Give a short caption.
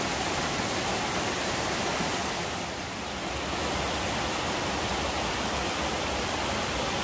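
Mountain stream rushing and splashing down small cascades over rocks, a steady noise of running water with a few brief dips and shifts in level.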